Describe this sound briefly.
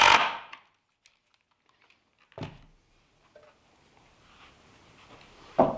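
Cordless drill-driver driving screws into a wooden box.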